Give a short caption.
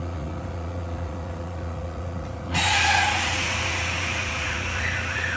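Kintetsu 5820 series electric train's air brakes releasing just before it pulls away.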